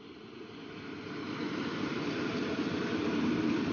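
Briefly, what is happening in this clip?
Two coupled electric locomotives, DB class 151 type, passing close by at speed.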